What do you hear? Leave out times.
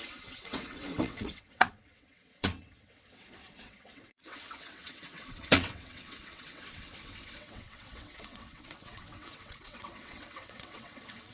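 Water running, broken by several sharp knocks.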